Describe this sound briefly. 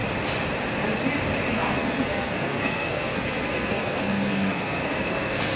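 Steady whirring noise of large overhead barn ventilation fans.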